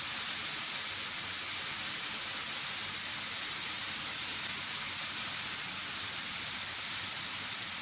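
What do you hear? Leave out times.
Wheat cleaning machine running with wheat flowing through it, a steady high-pitched hiss.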